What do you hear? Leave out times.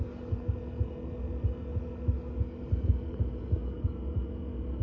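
Sansui D-59M cassette deck's transport keys pressed several times.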